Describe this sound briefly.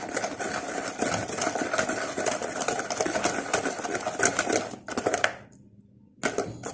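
Hand whisk beating egg whites and sugar in a plastic bowl set over a pan of hot water: a fast, continuous run of clicks and scrapes of the wires against the bowl. It is the stage of dissolving the sugar in the whites over steam for Swiss meringue buttercream.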